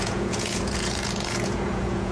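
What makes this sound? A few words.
cat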